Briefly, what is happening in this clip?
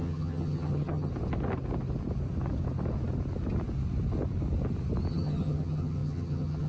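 Sightseeing boat's engine running with a steady low hum, with wind buffeting the microphone in gusts.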